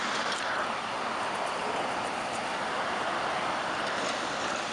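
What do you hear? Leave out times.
Street traffic, cars and a semi-truck tractor, driving over a bumpy railway level crossing: steady tyre and road noise.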